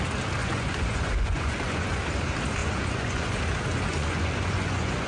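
Light rain falling on grass and wet pavement, a faint, steady hiss, with a brief low bump about one and a half seconds in.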